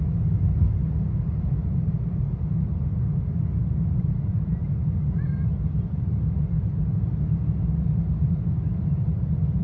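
Jet airliner cabin noise during takeoff and initial climb: the engines make a loud, steady low rumble heard from a window seat by the wing.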